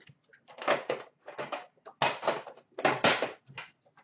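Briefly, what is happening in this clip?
Hockey card box and packs being opened by hand: packaging torn and crinkled and cards handled, in irregular bursts of rustling.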